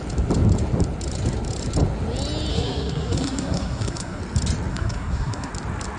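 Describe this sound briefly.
Wind buffeting the microphone of a bicycle ride, gusty and uneven.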